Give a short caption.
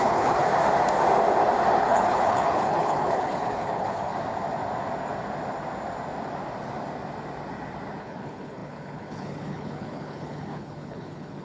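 Great Western Railway HST, a Class 43 diesel power-car train, passing through the station on the main line.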